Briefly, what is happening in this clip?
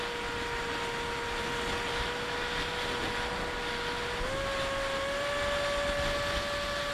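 Bixler 1 RC plane's electric pusher motor and propeller whining steadily in flight, with wind rushing over the onboard camera.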